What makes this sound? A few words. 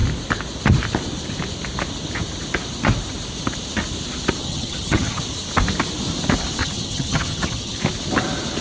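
footsteps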